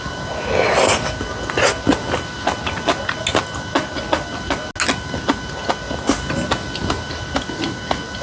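Close-miked eating of tteokbokki rice cakes and noodles: a short slurp of noodles about half a second in, then wet chewing with many small mouth clicks, two or three a second.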